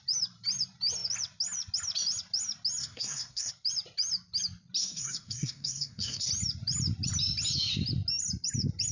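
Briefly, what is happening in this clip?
Barred rail calls: a fast, unbroken string of high, repeated notes.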